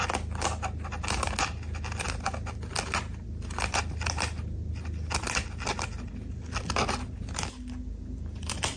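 A chinchilla biting and chewing a loquat leaf: quick, irregular crisp crunches, several a second, with a short lull near the end.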